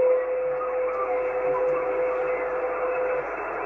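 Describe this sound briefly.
Radio receiver audio from a Yaesu FT-450 transceiver on the 27 MHz CB band in sideband mode.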